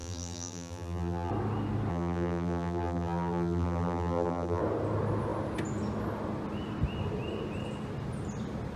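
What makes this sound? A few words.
aircraft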